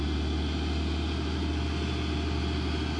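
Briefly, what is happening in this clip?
Fendt 936 tractor's six-cylinder diesel engine pulling a loaded slurry tanker with its trailing-hose boom down.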